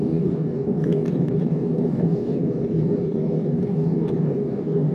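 Steady cabin drone of an Airbus A321 in flight, its engine and airflow noise heard from a window seat as an even low rumble with a steady hum, broken only by a few faint clicks.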